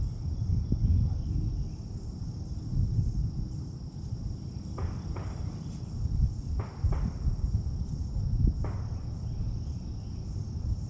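An insect trills steadily at a high pitch over a fluctuating low rumble of wind on the microphone. A few faint short sounds come in pairs about a second and a half apart, and again near the middle.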